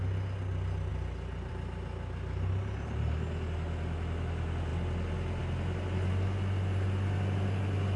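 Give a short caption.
Branson compact tractor's diesel engine running steadily with a low hum as the tractor drives forward with a load on its front loader.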